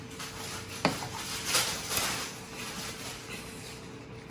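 Glue stick rubbed over paper cutouts in short scratchy strokes, with a sharp tap about a second in.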